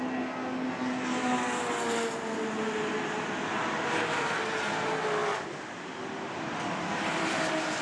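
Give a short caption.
Several track-day cars running past on a racing circuit one after another, their engines revving up through the gears and dropping in pitch as each goes by, often two at once, with the sound swelling and fading as each car passes.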